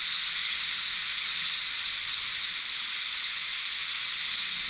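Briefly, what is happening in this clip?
An insect's steady high trill in a night forest, with scattered rustles and clicks of wild boar moving over leaf litter and mud.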